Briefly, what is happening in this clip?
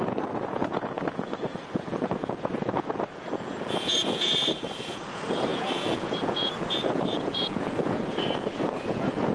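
Steady road traffic noise.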